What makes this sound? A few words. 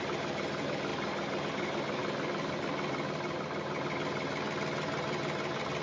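tractor engine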